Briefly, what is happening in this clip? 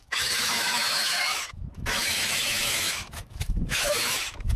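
A saw cutting through the thin, rusted sheet-metal floor panel of an old car body.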